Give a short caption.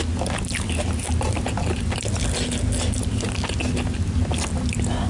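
Close-miked chewing and biting of rice, omelette and raw sambal matah.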